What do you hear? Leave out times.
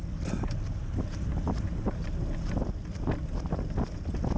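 Wind buffeting the action camera's microphone in a steady low rumble while a front-box cargo bike rides along a wet, slushy street, with a few short clicks and rattles.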